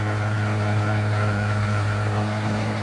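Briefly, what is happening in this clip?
Heavy diesel construction machinery running steadily: a constant low engine hum with no revving or breaks.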